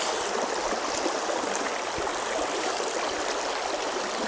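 Shallow river water rushing steadily over stones and through a gold-prospecting sluice box.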